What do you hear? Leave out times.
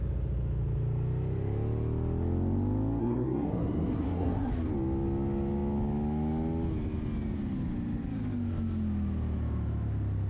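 Aprilia Tuono V2 motorcycle engine heard on board at riding speed, its revs climbing and dropping again and again as it accelerates out of bends and slows into the next, over steady wind rush.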